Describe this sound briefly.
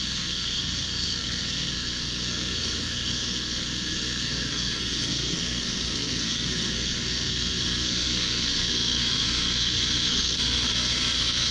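John Deere compact tractor's diesel engine running steadily and growing louder as the tractor drives up close, with a few short clicks along the way.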